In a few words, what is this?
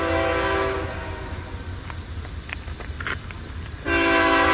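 train horn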